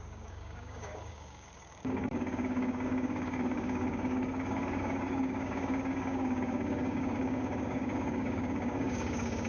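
New Holland 3630 TX Super tractor's three-cylinder diesel engine running while it pulls a rear levelling blade through the soil. It is heard from a distance at first, then about two seconds in it jumps much louder and closer, heard from the driver's seat as a steady low drone with an even pulse.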